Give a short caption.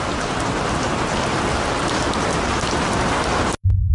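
Steady rain falling, with close drops ticking and splashing on hard surfaces.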